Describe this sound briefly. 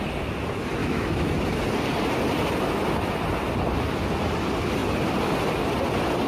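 Wind-driven waves on a large freshwater lake, choppy water washing and lapping, with wind blowing across the microphone.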